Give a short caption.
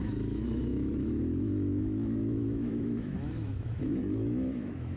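Dirt bike engine heard close from the bike itself, revving up and dropping back again and again as the throttle is opened and closed while riding, with several short dips in level.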